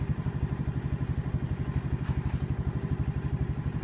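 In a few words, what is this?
motorcycle engine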